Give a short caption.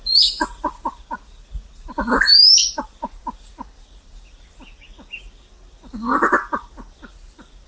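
Silver pheasant calling.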